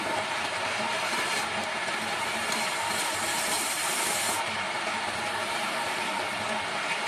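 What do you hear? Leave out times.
Electric motor of a wood lathe running steadily while a turning tool scrapes the spinning wood.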